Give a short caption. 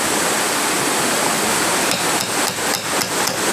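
Hand-tool work on bamboo.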